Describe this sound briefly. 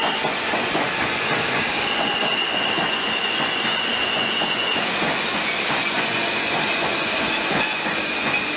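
NYC Subway N train of stainless-steel cars passing close by, wheels squealing on the rails with a high-pitched squeal that shifts pitch in steps, over steady rumble and clicks from the rail joints.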